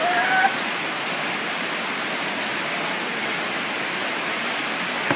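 Steady rush of water cascading through a rocky river gorge. A short voice is heard in the first second, and there is a single sharp click about five seconds in.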